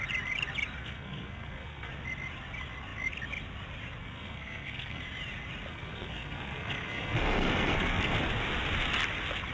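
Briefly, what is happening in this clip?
Birds chirping and insects buzzing over a steady low hiss.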